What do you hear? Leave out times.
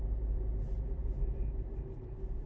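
Car driving, heard from inside the cabin: a steady low road and engine rumble.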